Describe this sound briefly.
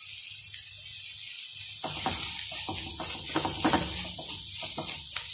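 Chicken and onion masala frying in a pan with a steady sizzling hiss.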